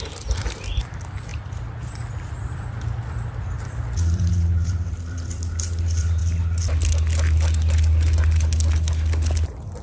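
Footsteps and two dogs' paws, claws and collar tags clicking and rattling on a paved path as they walk on the leash. A low steady hum comes in about halfway and carries on.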